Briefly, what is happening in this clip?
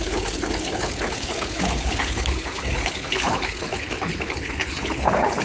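Diehl veneer splicer running steadily.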